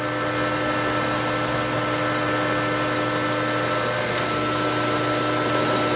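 Metal lathe running while a number 7 twist drill in the tailstock drills a tap-drill hole for a 1/4-20 thread into the end of a spinning A2 tool-steel bar. The lathe makes a steady hum with a few fixed tones.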